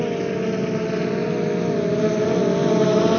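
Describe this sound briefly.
Autel X-Star Premium quadcopter's propellers and motors buzzing in flight, a steady drone whose pitch wavers slightly as the motors adjust.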